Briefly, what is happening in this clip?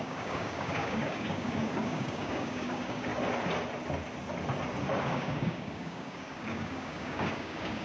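Brown floodwater rushing over a boulder-strewn riverbed: a loud, steady rushing noise with scattered knocks, with a faint steady engine hum from excavators beneath it.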